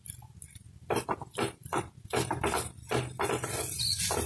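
Wooden spatula stirring and scraping a beef-and-onion filling in a non-stick kadai: a run of quick scraping strokes, about two or three a second, starting about half a second in.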